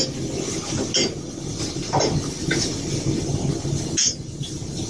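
Metal tongs clinking against a stainless steel sauté pan as mushrooms and garlic are stirred: about five sharp clinks spaced roughly a second apart, the loudest about four seconds in.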